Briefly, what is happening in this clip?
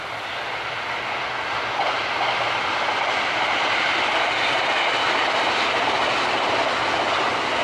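Passing trains: a JR limited express on the Tokaido Main Line swells and fades in the distance.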